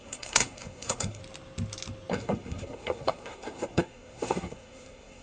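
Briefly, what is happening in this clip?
Foil trading-card packs being taken out of a cardboard hobby box and handled.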